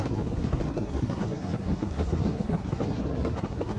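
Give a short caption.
Wind buffeting a microphone in a moving vehicle, over a steady low rumble of road and engine noise.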